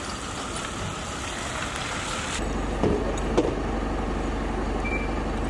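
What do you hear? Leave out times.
A parked fire engine's diesel engine idling.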